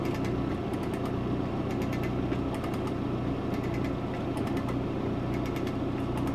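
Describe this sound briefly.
Ratchet of a hand winch (come-along) clicking rapidly as its lever is pumped, over a steady low hum.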